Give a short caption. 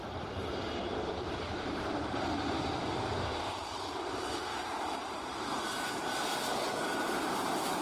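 Lockheed Martin F-35B's F135 jet engine and lift fan at high power, lifting the jet off in STOVL mode and holding it in slow, gear-down flight with the lift-fan door open. The roar builds steadily.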